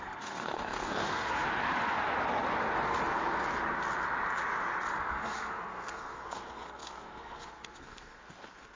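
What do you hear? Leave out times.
A vehicle driving past on the road.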